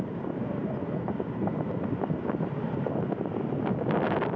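Wind buffeting the microphone: a steady low rumble with crackling gusts, strongest near the end.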